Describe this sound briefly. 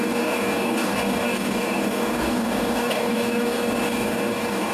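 A 24-inch Rockford hydraulic shaper running steadily. Its hydraulics give a constant hum with a high whine of several fixed tones over machine noise.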